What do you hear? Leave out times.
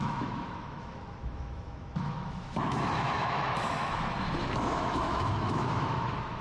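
Racquetball rally: the rubber ball smacks off the racquets and the court walls in a run of sharp impacts, each echoing in the enclosed court.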